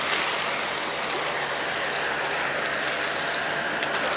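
Steady wash of sea water lapping against the rocks of a seawall, with one sharp click just after the start.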